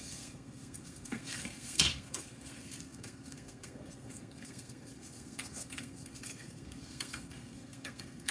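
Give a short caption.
Thin laser-cut balsa wood parts being handled, separated from their sheet and set down on paper. There are soft rustles and light taps.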